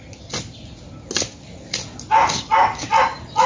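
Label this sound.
dog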